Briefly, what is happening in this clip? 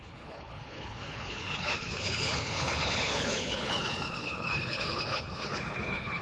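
A-10 Warthog making a low pass on its two TF34 turbofan engines.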